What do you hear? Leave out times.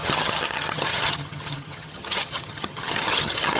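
Crinkling and rustling of packing material and cardboard as a shipping box is pulled open and dug into, with scattered small clicks and knocks. A low steady hum runs underneath.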